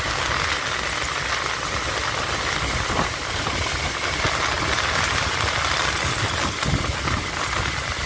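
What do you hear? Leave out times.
Steady engine and road noise of a motorbike riding through city traffic.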